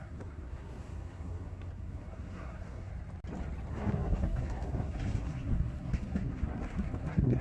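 Wind buffeting the microphone aboard a boat under way: a steady low rumble. It breaks off for an instant about a third of the way in and comes back somewhat louder.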